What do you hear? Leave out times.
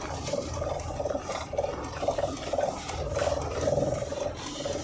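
Small car's engine idling as the car creeps backward in reverse gear with the clutch fully released and no accelerator, heard from inside the cabin: a low rumble with a wavering hum.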